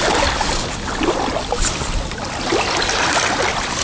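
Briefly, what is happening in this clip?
Small waves lapping at the shore under a light wind, a steady wash of water noise.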